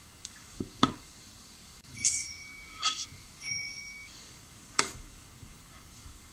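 Scattered clicks and a few short, ringing metallic clinks from handling a stainless-steel mixer-grinder jar, its lid and a steel spoon. The clinks come around the middle, with single sharp clicks before and after them. No grinder motor is running.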